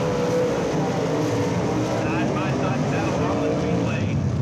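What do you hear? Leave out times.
A field of dirt-track modified race cars racing at speed, their V8 engines making a loud, continuous din whose pitch wavers as the cars pass by and go round the track.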